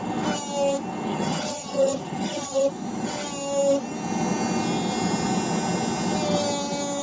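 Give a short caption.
Electric nail drill whining as its bit files a gel nail, the whine wavering in pitch as the bit is pressed to the nail, over the steady hiss of a nail dust extractor's fan.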